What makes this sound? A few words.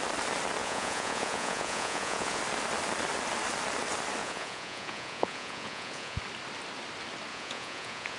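rain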